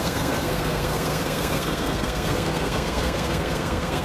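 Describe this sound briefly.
Diesel switcher locomotive engine running steadily: a constant low drone that holds the same pitch throughout, the sound of the HO scale number 5 switcher pulling freight cars.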